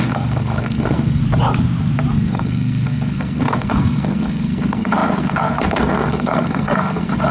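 Handling noise from a camera mounted on a control pole carried at a walk: irregular knocks and rattles of the pole and its cable loop over a steady low rumble, with one sharper knock about five and a half seconds in.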